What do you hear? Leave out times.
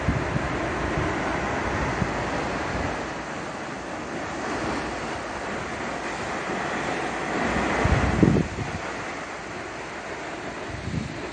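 Sea water rushing and breaking in a moving ship's wake, with steady wind on the microphone.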